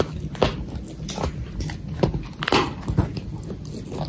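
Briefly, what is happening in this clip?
Miniature schnauzer gnawing and chewing a dog chew.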